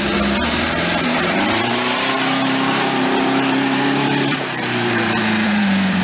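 Off-road 4x4's engine revving hard under load as it works up a muddy slope. The revs climb and hold high for a couple of seconds, dip, rise again, then fall away, with a loud hiss of noise over the engine.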